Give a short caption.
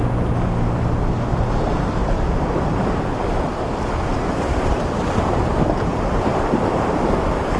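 Wind buffeting the microphone over the wash of waves.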